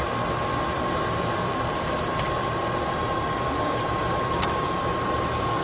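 Steady whirring noise with a constant mid-pitched tone, as from a kitchen exhaust fan over the stove, with a couple of faint taps of the spatula against the stainless steel pot as the chicken adobo is stirred.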